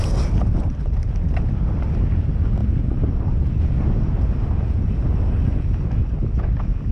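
Wind buffeting the camera microphone over the steady rumble of a mountain bike running fast down a dirt trail, with scattered clicks and rattles from the bike.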